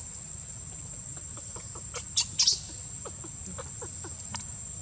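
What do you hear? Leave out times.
Steady high-pitched insect buzz throughout.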